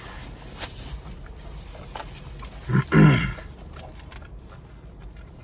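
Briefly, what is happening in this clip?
Low steady hum with small clicks and rustles from people eating.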